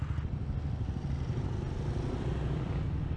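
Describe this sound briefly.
Honda ADV160 scooter's single-cylinder engine idling with an even low throb.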